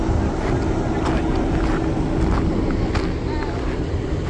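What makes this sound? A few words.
footsteps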